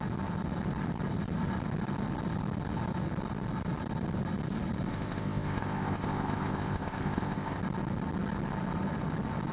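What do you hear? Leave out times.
Steady road and wind noise of a 2020 Hyundai Ioniq Electric cruising at expressway speed, with a steady mid-pitched hum and a fainter high whine over it.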